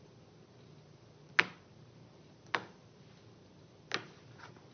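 Three sharp clicks a little over a second apart, with a fainter one just after the last, as small magnets snap onto a metal board to hold the cards.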